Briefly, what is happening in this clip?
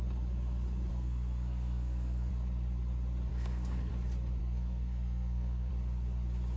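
Semi-truck engine heard from inside the cab, a loud, steady low drone under way on the road.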